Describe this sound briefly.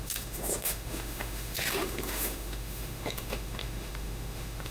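Close-up chewing and biting of people eating a burger.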